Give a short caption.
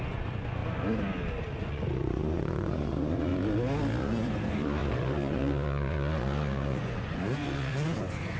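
KTM 250 two-stroke motocross bike ridden hard.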